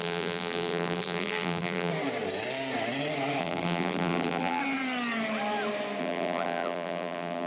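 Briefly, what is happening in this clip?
Mercedes DTM race car's V8 engine revving as the car pulls away from its pit box, its pitch falling and rising in several swoops, with other engine notes running underneath.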